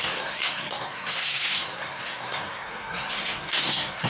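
Corrugated cardboard being handled on a cutting mat: a brief scraping rustle of cardboard sliding about a second in, with light taps and rustles before and after, growing busier near the end.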